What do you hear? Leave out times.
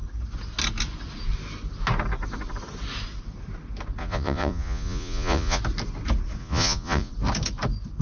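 Scattered sharp metallic clicks and ticks of a hand screwdriver with a bit adapter undoing the four hex bolts that hold a car head unit in the dashboard, along with small knocks of tool and hand on the dash plastic.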